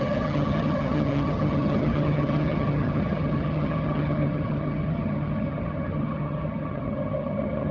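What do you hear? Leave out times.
Double-stack intermodal freight train rolling past, the cars rumbling over the rails with a steady high ringing tone above the rumble.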